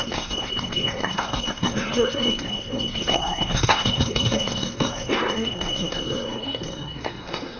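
A small handbell rung steadily with rapid clapper strikes, its high ring holding until shortly before the end, over people talking.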